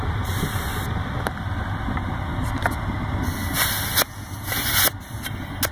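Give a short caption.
Steady low roar of a homemade waste-oil burner, its air blown in by a hair dryer. Over it come several short hisses of air.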